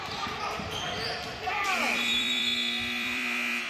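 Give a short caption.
Basketball game in a gym: voices and shouts echo around the hall and a ball is dribbled.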